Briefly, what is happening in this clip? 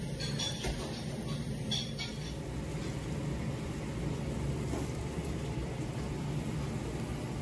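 Steady low rumble and hiss of a flame-fired charbroiler under chicken breasts on its grates.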